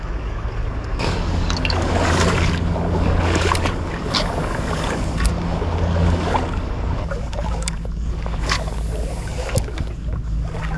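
Wading through creek water: water sloshing and splashing around the legs, swelling about a second in, with scattered sharper splashes. A faint steady low hum sits underneath.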